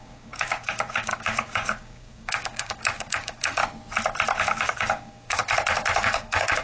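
Clicky green mechanical keyboard switch under an ABS SA-profile keycap, pressed and released rapidly in runs of sharp clicks with short pauses between the runs.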